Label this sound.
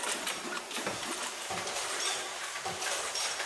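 factory machinery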